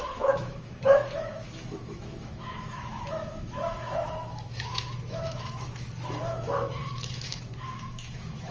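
Several domestic cats meowing in short, repeated calls that overlap one another, the loudest about half a second in.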